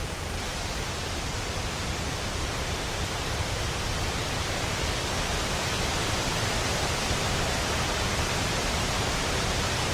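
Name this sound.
wind in leaves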